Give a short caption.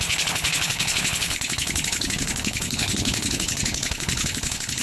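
Tubewell diesel engine running steadily with a fast, even chugging, over water gushing from the outlet pipe into the irrigation channel.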